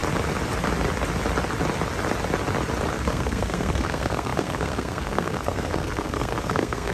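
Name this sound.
rain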